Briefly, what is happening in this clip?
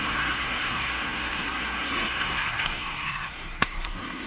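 KTM EXC-F 250's single-cylinder four-stroke engine revving hard, its pitch climbing and dropping again and again as the rider accelerates and shifts through the gears, under a heavy rushing hiss. A few sharp knocks stand out.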